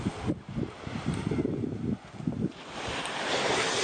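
Wind buffeting the camera microphone over the wash of small waves on a sandy shore. A hissing swell of surf is strongest in the first half-second and builds again near the end.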